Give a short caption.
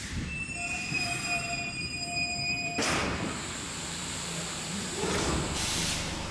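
Older Stockholm metro C6 car heard from inside as it draws into a station and stands.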